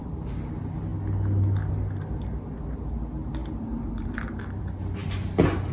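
Small clicks and taps of hands handling a metal detector holder plate and its taped housing, over a low steady hum, with one sharper knock about five seconds in.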